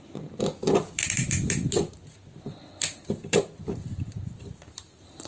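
Plastic joints and parts of a small transformable robot action figure clicking and rattling as it is handled, a quick string of sharp clicks about a second in and a few more around three seconds, over soft rubbing of hands on the toy.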